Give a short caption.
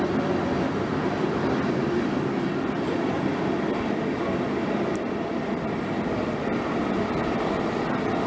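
Frecciabianca passenger train hauled by E.414 electric locomotives moving along a station platform: a steady rumble of wheels on rail.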